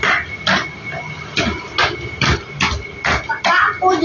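Irregular sharp metal clicks and taps, about two a second, from a screwdriver and hand working at a children's bicycle's rear hub and chain.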